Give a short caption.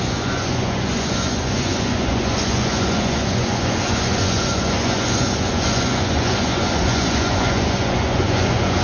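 Steady din of a seafood-processing line running: conveyor belts and machine motors give a continuous hum and hiss with no breaks.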